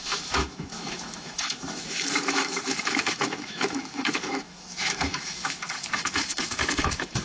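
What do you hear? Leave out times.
Close-up clicks, taps and scrapes of gloved hands handling and fitting together the plastic and diecast metal parts of a 1/18 scale model car, with irregular single clicks and stretches of rapid ticking.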